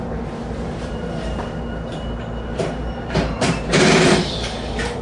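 Electric train standing at a station platform, its equipment giving a steady low hum. A few clicks come around three seconds in, then a short loud hiss of air at about four seconds.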